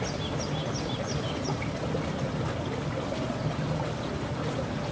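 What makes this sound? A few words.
birds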